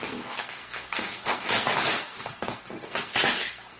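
Bubble wrap rustling and crinkling in a run of noisy swells as it is pulled at and cut away from a glass aquarium, with sharper crackles, the loudest about two and three and a half seconds in.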